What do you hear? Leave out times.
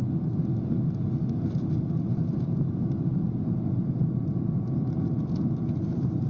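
Steady cabin drone of a Boeing 777-300ER climbing after takeoff: its GE90-115B turbofans and the rushing airflow, heard from inside the cabin as a deep, even rumble.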